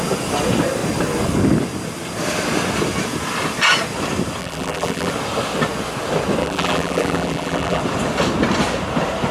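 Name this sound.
passenger train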